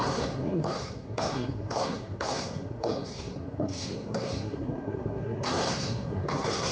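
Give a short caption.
A spatula scraping and knocking against a metal wok as its contents are scraped out into a soup pot.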